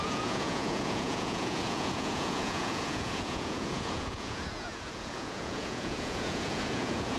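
Ocean surf breaking in the shallows: a steady, loud rush of water.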